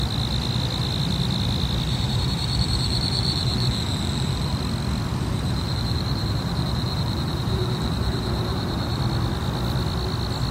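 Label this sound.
insect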